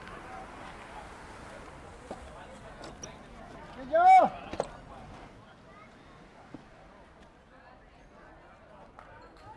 Málaga, España - Antonio el espetero
Espetero is a man how stacks the sardines in a very particular way to grill the fish vertically over olive logs embers